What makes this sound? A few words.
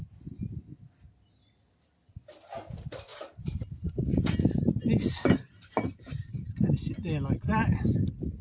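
roof sheet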